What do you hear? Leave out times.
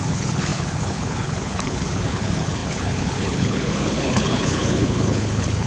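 A steady low motor rumble, like a vehicle engine running nearby, with a few faint clicks.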